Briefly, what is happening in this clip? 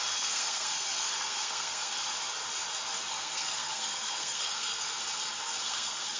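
A steady, even hiss, strongest in the upper range, with no gusts, breaks or changes.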